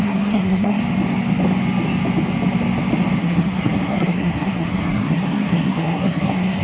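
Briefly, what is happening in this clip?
Tracked excavator's diesel engine running steadily as the machine travels, with its tracks clattering.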